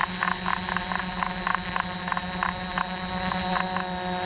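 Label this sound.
drone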